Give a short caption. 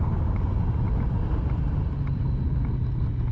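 Triumph Street Triple's three-cylinder engine running hard up a twisty road, its pitch rising and falling with the throttle through the bends, under heavy wind noise.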